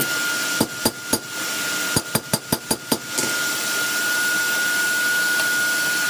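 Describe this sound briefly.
Hand hammer forging a steel lawnmower blade held in tongs on an anvil.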